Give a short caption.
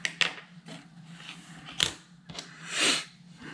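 Small clicks, taps and scrapes of hands handling an amplifier circuit board and its metal case parts.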